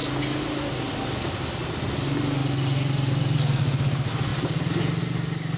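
A vehicle engine running steadily with an even low throb, growing louder about two seconds in; a thin high whine joins about halfway through.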